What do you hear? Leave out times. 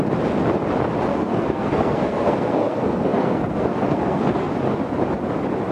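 Steady wind noise rushing over the microphone.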